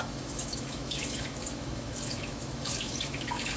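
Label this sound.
liquid pouring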